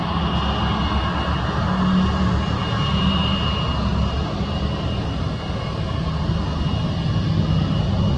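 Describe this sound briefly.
Airbus A320-232's IAE V2500 turbofan engines running at low thrust as the jet taxis along the runway.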